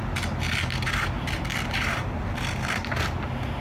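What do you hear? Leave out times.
Scissors snipping through a sheet of paper: a long run of short, irregular cuts as a shape is cut out along its outline.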